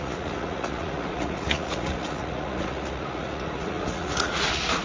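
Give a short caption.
Steady whir and hum of a running water-cooled GPU mining rig, its cooling fans and pumps, with scattered short clicks and scrapes of things being handled close by.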